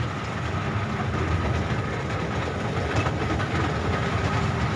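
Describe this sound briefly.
Amusement-park ride car running steadily, heard from on board: a continuous running noise with a thin, steady high tone over it.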